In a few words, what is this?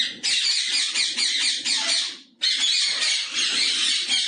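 parakeet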